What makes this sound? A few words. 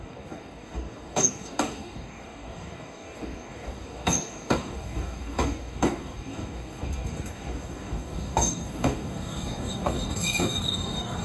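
train wheels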